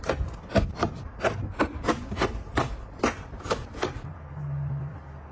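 Drink cartons and plastic bottles set down one after another on plastic refrigerator door shelves: a quick run of sharp clicks and taps, about two or three a second. The taps stop about four seconds in, and a low steady hum follows.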